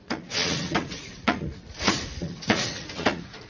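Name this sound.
hammer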